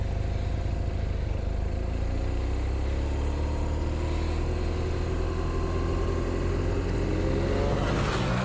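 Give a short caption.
BMW R1200RT boxer-twin engine pulling away and accelerating.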